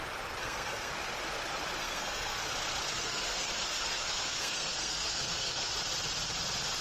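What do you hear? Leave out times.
Small waterfall rushing steadily over a low rock ledge into a river.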